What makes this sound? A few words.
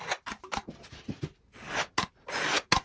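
putty knife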